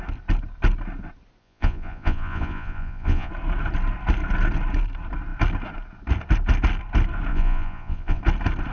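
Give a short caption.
Small toy RC car's electric motor whining as it drives, picked up by the camera riding on it, with a low rumble from its wheels on rubber playground surfacing. The motor stops and starts again several times, with clicks and knocks in the gaps.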